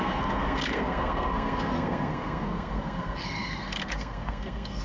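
Drink being sucked up through a plastic straw from a paper cup, a steady sipping hiss, with a short uneven slurp about three and a half seconds in.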